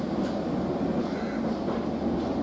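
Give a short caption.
Rajdhani Express passenger coaches rolling past as the train pulls out: a steady rumble with repeated clickety-clack of wheels over rail joints.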